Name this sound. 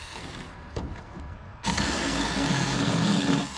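chainsaw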